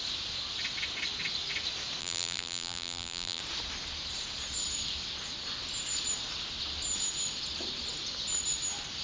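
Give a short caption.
Outdoor ambience: a steady high-pitched hiss.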